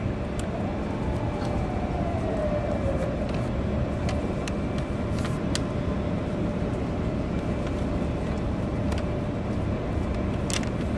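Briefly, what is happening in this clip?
Steady city traffic rumble.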